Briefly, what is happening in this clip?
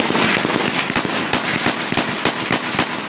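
Bursts of automatic gunfire in a firefight: rapid strings of loud shots, nearly continuous, with brief pauses between bursts.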